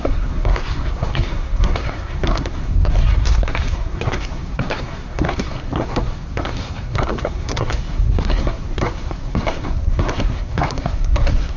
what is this
Sound effects > Human sounds and actions
FEETHmn-Exterior worn sneakers on old, rickety, wooden boardwalk over marshland, walking pace QCF Gulf Shores Alabama Zoom F3 with Rode NTG2
worn sneakers on old, rickety, wooden boardwalk over marshland, walking pace